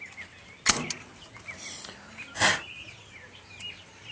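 A sharp click about a second in and a short scraping rush a little later as a chicken-wire coop door is opened and passed through, over faint scattered bird chirps.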